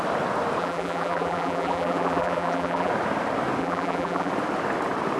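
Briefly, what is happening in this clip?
Distant jet engine noise from a Boeing 737-800's CFM56 turbofans.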